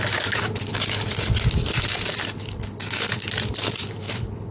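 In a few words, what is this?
card pack wrapper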